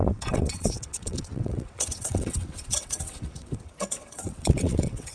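Coins clinking in a hand and being pushed through the slot of a rusty steel cash-box post, dropping inside with several short metallic clinks in clusters.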